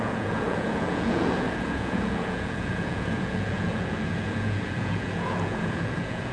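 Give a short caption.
Steady low droning rumble with a faint steady high tone above it, which the uploader takes for aircraft engine noise although no aircraft is in sight.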